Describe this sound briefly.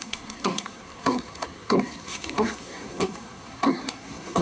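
Hand adze chopping out the inside of a wooden dugout canoe hull.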